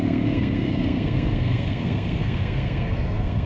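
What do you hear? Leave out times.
Street traffic: a low engine drone.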